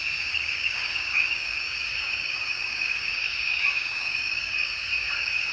蓮華池藥用植物標本園, 魚池鄉五城村 - Frog sounds
Frog sounds, Ecological pool
Zoom H2n MS+XY
Yuchi Township, 華龍巷43號, 3 May 2016